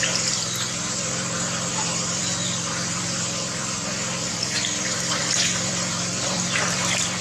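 Water splashing and dribbling in a plastic tub as a hand scoops it over a wet baby monkey, over a steady low hum.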